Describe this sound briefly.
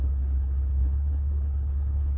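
2020 Maserati's engine idling in drive at a standstill: a steady low rumble heard from inside the cabin. The engine is one that overheats when left idling, and its temperature is climbing.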